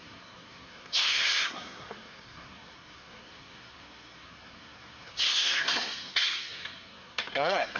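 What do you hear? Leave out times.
A powerlifter's forceful bracing breaths during a heavy barbell back squat set.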